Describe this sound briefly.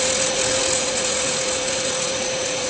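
100 W laser cleaner working over a nickel-aluminium bronze boat propeller, ablating organic growth: a steady hiss and crackle over a constant mid-pitched hum.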